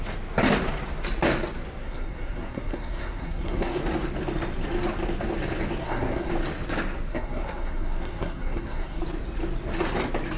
Linsen N. Rd., Taipei City - on the Road
Walking on the Road, Environmental sounds, Traffic Sound, Binaural recordings, Zoom H4n+ Soundman OKM II
Taipei City, Taiwan, 6 February 2014